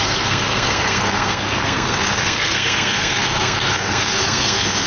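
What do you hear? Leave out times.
Salmon fillets sizzling as they pan-fry in butter and oil in a nonstick wok.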